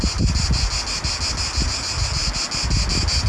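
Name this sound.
insects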